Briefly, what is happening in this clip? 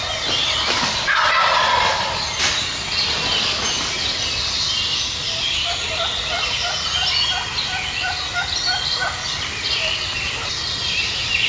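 Wild turkey gobblers gobbling.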